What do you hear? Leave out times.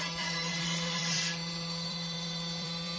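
CNC router spindle driving an HSD side-drilling angle head, running at a steady pitched hum with higher overtones.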